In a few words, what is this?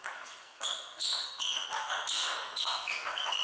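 table tennis ball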